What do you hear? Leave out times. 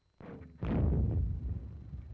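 81 mm mortar fire.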